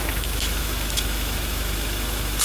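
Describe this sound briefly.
A few faint clicks as a small model-locomotive motor is pressed down into the chassis cradle.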